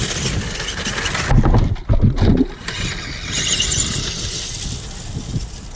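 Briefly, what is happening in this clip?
Electric motor and gear whine from a Tamiya Super Clod Buster RC monster truck, driven by Tamiya Super Sport TZ motors on a 2S LiPo, as it runs across grass.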